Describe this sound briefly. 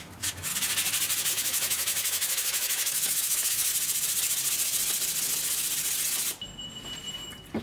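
Sandpaper rubbed fast up and down a wooden axe handle.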